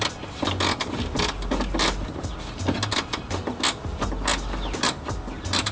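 Hand socket ratchet clicking as bracket bolts are snugged down, sharp clicks at about three a second with small pauses between strokes.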